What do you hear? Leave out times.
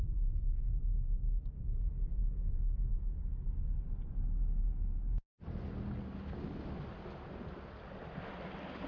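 Car interior road noise while driving, a steady low rumble.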